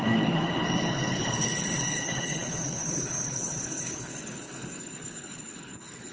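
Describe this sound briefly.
Bombardier Toronto Rocket subway train pulling into an underground station: a loud rush of wheels on rail that fades as it slows.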